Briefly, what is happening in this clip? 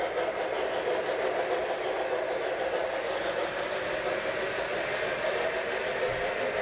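Several O-gauge three-rail model trains running past on a layout: a steady rumble of metal wheels on track and electric motors.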